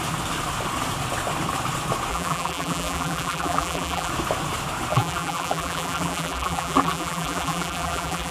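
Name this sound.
water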